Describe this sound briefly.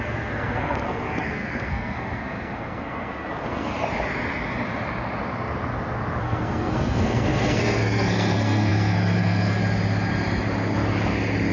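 Road traffic: motor vehicles passing one after another.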